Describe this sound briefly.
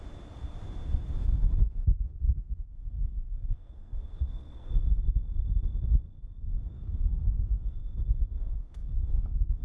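Wind buffeting the microphone in loud, gusting rumbles, over a steady high-pitched buzz of insects in the grass.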